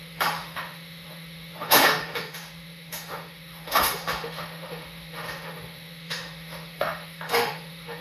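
Scattered metallic clinks and knocks of exhaust header pipes and fittings being worked into position on a motorcycle engine. The loudest knock is about one and a half seconds in. A steady low hum sits underneath.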